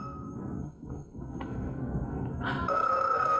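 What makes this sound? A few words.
telephone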